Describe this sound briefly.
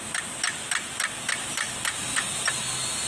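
Hand tool working on a tractor's propeller shaft.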